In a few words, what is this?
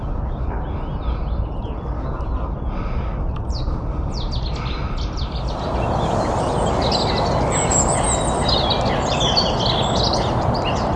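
birds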